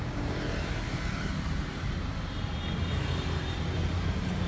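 Car driving in city traffic, heard from inside the cabin: a steady low rumble of engine and road noise.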